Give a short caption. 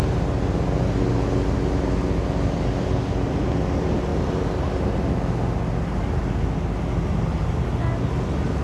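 Steady low rumble and hum of the car ferry Katsuragi under way, with wind buffeting the microphone on the open deck.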